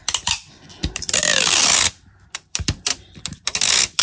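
Clear sticky tape pulled off the roll of a small plastic tape dispenser, two long rasps about a second in and again near the end, with scattered sharp clicks and taps in between.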